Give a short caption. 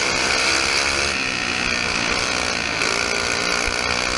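Briggs & Stratton flathead engine of a dirt-track racing kart at full throttle, heard from on board. Its pitch rises along each straight and drops into each turn, repeatedly.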